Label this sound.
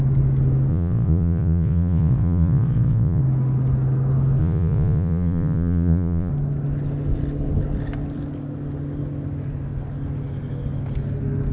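trolling motor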